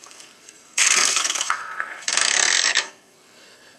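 Glass marble rolling fast around the inside of an aluminum pie plate, a rattling rolling noise that lasts about two seconds, with a sharp click partway through.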